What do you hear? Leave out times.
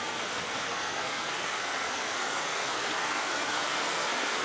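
A steady, even hiss with no distinct knocks or calls, fairly loud and unchanging throughout.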